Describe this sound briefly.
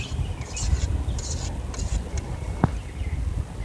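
A spoon stirring a thick, wet spice paste in an aluminium pot.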